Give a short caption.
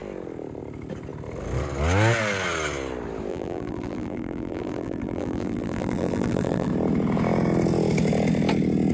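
Power ice auger drilling through lake ice at full throttle, its motor running at a steady high pitch.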